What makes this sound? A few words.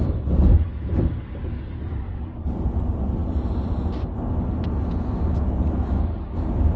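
car interior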